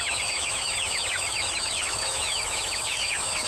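A crowd of young chicks peeping without a break: a dense chorus of short, falling cheeps, many overlapping each second, over a steady high-pitched drone.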